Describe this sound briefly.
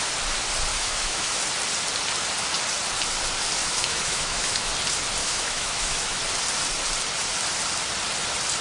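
Steady rain falling and pattering.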